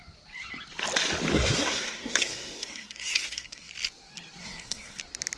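Water splashing and sloshing in several bursts, with a quick run of sharp clicks near the end.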